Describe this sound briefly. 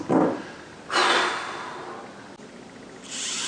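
A man's short, loud breathy gusts.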